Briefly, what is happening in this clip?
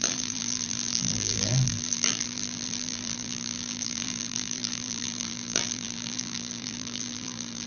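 Chopped garlic and onion sizzling in hot oil in a wok, with a metal spatula scraping and tapping against the pan as they are stirred.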